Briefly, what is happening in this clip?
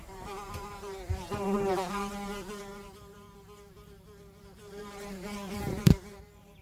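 A fly buzzing in flight.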